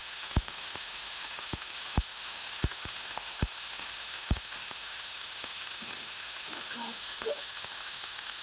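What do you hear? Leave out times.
Whole Japanese freshwater crabs (sawagani) deep-frying in a small pot of oil: a steady high sizzle with scattered sharp pops.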